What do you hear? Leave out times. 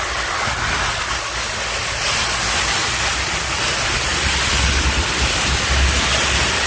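Wind rushing over the microphone and water rushing along the hull of a small motorboat under way, over a low steady drone.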